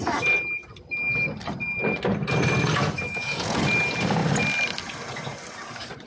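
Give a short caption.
Forklift working while unloading pallets.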